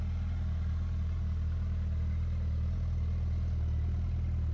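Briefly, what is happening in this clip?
Suzuki GSX1300R Hayabusa's inline-four engine idling steadily, with an even, unchanging tone.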